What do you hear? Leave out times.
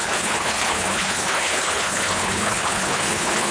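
Four-wheel-drive truck driving a muddy, water-filled trail: the engine running steadily under the hiss and splash of tyres through mud and water.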